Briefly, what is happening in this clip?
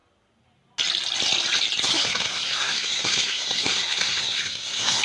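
Peeled boiled eggs frying in hot oil in a steel kadhai.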